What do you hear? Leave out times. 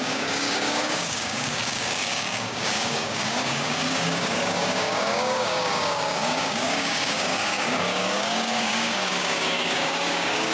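Several figure-eight race cars' engines revving up and down on a dirt track, their pitches overlapping and rising and falling as the cars accelerate out of the turns and slow again.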